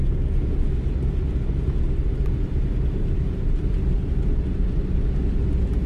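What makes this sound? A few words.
car interior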